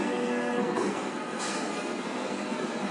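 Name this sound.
hydraulic press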